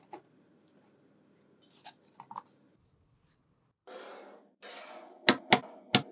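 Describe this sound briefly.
Small magnetic balls clicking as they snap onto one another.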